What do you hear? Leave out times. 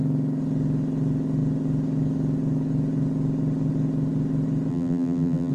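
Honda Shadow V-twin motorcycle engine running steadily under way, a constant low note with an even pulse and no change in pitch.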